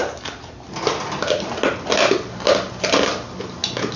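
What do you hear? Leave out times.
Dog chewing and crunching a duck neck treat: irregular runs of sharp crunches with short pauses between them.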